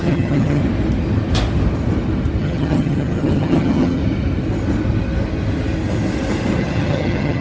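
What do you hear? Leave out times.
Double-stack intermodal container cars rolling past, steel wheels rumbling and clacking steadily on the rails.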